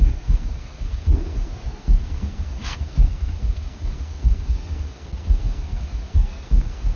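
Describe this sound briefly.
Pen writing on a small paper card on a desk, close-miked: an uneven run of soft low knocks from the pen strokes.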